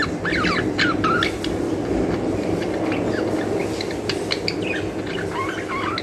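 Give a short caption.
Budgerigars chattering: quick squeaky chirps and clicks, coming in two spells.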